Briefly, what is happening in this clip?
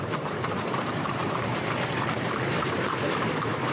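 A dense, continuous clatter of many quick knocks over a steady hiss.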